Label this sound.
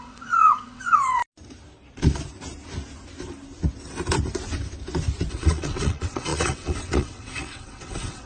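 cat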